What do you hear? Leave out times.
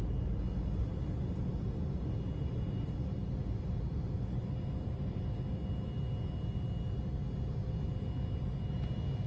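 Embraer E175's General Electric CF34 turbofan engines at takeoff power, heard from inside the cabin beside the wing: a steady, loud roar with a fan whine in several steady tones.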